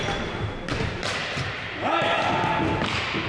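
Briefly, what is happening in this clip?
Ball hockey play in a large gymnasium: hockey sticks clacking against each other and the ball, and the ball knocking on the hardwood floor, net and walls in a quick, irregular run of sharp hits. Players shout and call out throughout.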